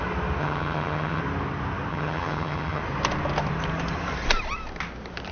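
Steady road traffic. A few light taps come a little past three seconds, and a louder sharp clatter with a short squeak about four and a half seconds in.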